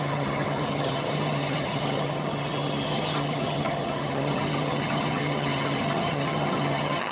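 Handheld gas torch flame hissing steadily, with a low hum underneath. A brief, much louder rush of noise comes near the end.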